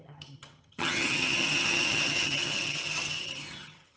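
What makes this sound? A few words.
food chopper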